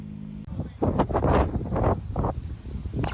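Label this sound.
wind noise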